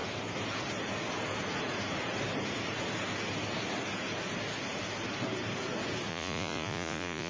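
Violent windstorm with heavy rain: a loud, steady rushing noise of wind and driving rain.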